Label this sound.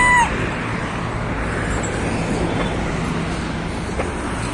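rooster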